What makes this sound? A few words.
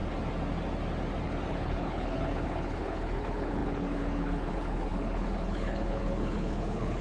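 diesel engine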